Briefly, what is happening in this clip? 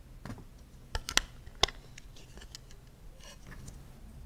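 Pressed eyeshadow scraped out of a plastic palette with a hard tool: long runs of fast, rasping scratch strokes.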